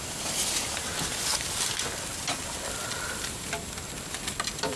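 Mice scrabbling through paper towel and shredded bedding in a cage: crackly rustling with scattered small ticks and scratches.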